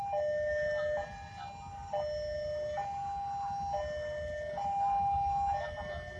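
Indonesian railway level-crossing warning alarm sounding its two-tone ding-dong, a higher and a lower tone taking turns just under a second each, about four times over, over a low rumble: the crossing is closed for an approaching train.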